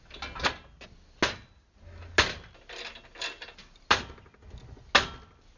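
Sharp, irregular knocks and clanks of the Norwood sawmill's steel front horizontal tube being set into its sawhead brackets, about six in all.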